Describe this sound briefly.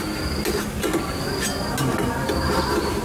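Metal knife scraping and clinking against metal pots while cutting set jelly into cubes: irregular scrapes and clatters of metal on metal, in several bursts.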